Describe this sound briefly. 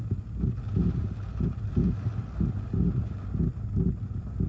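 Hurricane squall wind and rain buffeting a stationary car, heard from inside the cabin as a loud, fluttering low rumble.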